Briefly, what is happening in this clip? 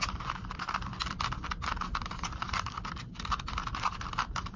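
Plastic 3x3 Rubik's cube being twisted by hand: quick, uneven clicking and rattling as its layers turn, with louder snaps now and then.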